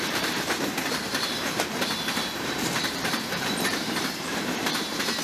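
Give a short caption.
Freight train of boxcars and tank cars passing at speed: steady noise of steel wheels rolling on the rails, with a constant run of clicks as the wheels cross the rail joints.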